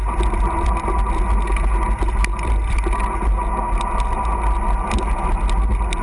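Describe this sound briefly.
Wind buffeting the microphone of an action camera on a mountain bike descending a dirt trail, a loud, steady rumble, mixed with the rattle of the bike and its tyres over dirt and stones.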